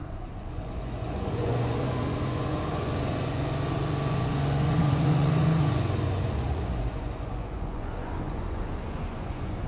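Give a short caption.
Subaru Forester 2.0XT's turbocharged 2.0-litre flat-four, heard at its twin exhaust tips.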